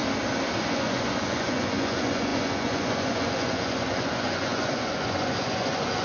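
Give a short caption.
John Deere 7530 tractor and Kuhn Speedliner 4000 seed drill running steadily, a constant machine hum with a few steady tones.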